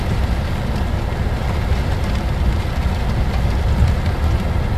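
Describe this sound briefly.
Heavy rain pelting a car's roof and windshield, heard from inside the car, over the steady low rumble of a freight train of tank cars rolling past.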